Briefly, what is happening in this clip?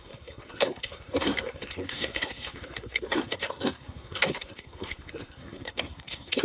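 A vehicle engine running steadily on a rough unpaved road, with frequent knocks and rattles as it jolts over the ruts.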